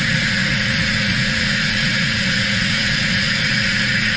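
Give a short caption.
CNC lathe running while finish-turning a steel shaft with coolant spraying: a steady machine hum under an even hiss of coolant and cutting.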